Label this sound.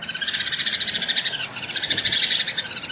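birds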